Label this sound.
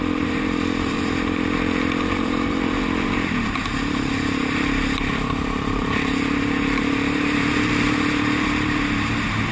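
motorcycle engine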